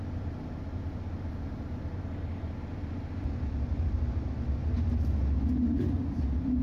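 A train approaching and passing a level crossing, heard from inside a waiting city bus with its engine idling: a low rumble that grows louder from about halfway through, with a sharp clack about five and a half seconds in.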